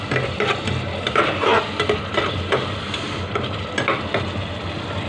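A metal spatula stirring and scraping a sizzling tomato-onion masala in a pressure cooker pot: irregular scrapes and taps against the metal over a low frying sizzle. The strokes thin out after about four seconds, leaving the sizzle.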